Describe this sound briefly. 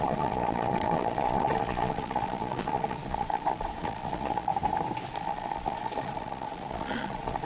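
Stroller wheels rolling over hardwood floors.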